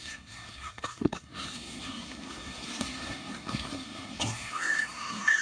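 Rustling and scraping of tent fabric, sleeping bag and airbed as a sleeping person on an airbed is dragged out of a tent, with a sharp knock about half a second in. Near the end a thin, wavering squeak.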